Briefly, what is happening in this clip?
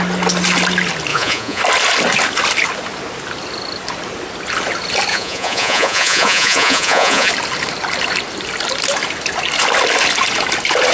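Shallow water trickling, broken by irregular splashes and sloshes.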